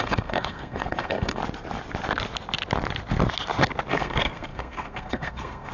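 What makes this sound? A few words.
fishing line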